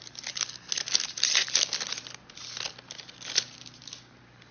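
Foil wrapper of a Magic: The Gathering collector booster pack crinkling and tearing as it is pulled open by hand, in a dense run of crackles that stops about three and a half seconds in.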